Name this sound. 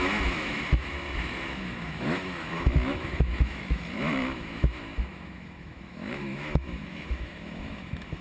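dirt bike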